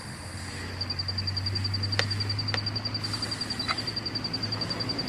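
An insect trilling steadily in fast, even, high-pitched pulses over a low steady hum, with a few sharp clicks around the middle.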